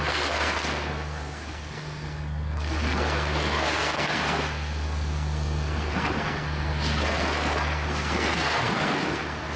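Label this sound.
ocean waves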